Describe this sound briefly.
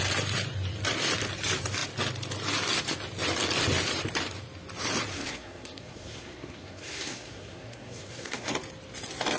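Plastic courier mailer bag and black bubble wrap being cut and torn open by hand: irregular crinkling, rustling and tearing of plastic.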